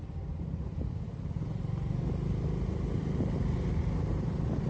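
Motor vehicle running along a road: a steady low rumble.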